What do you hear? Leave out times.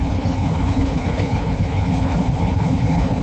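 Stationary Class 456 electric multiple unit with its onboard equipment running: a steady low hum and rumble that does not change.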